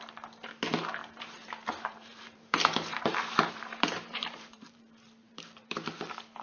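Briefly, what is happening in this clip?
Metal spoon stirring chopped onion, salt, pepper and raw chicken pieces in a bowl.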